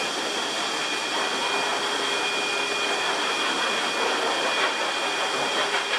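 Pet grooming dryer running steadily: a loud, even rush of blown air with a high whine over it.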